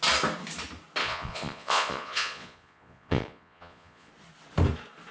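A string of knocks and clatters as someone steps up onto a hop-up work platform, with a heavier thump near the end.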